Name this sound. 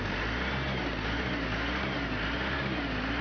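factory machinery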